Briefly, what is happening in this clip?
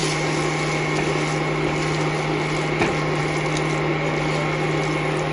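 Steady hum of an induction cooker running, over a low sizzle of chopped onions frying in oil as a silicone spatula stirs them in a nonstick pan.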